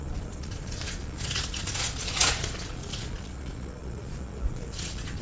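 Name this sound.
card pack wrapper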